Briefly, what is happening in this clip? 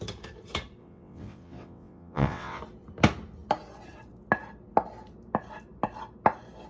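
Kitchen utensils knocking and scraping against a nonstick frying pan and a ceramic bowl as pasta and sauce are served.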